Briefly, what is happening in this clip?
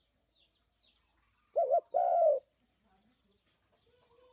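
Spotted dove cooing close up.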